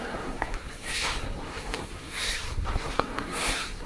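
Paracord rasping as it is pulled through a woven knot mat: three drawn-out pulls about a second and a half apart, with a few light handling clicks.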